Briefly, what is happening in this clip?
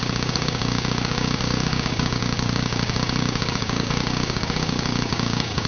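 Saito FA-82 four-stroke glow model-aircraft engine running steadily with its propeller turning, during break-in on its first tank of fuel. The speed holds even throughout.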